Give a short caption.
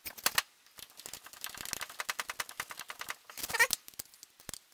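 A T-handle driver turning the case bolts into a small two-stroke engine's crankcase, with light metal clicking and the crinkle of the plastic bag under the engine.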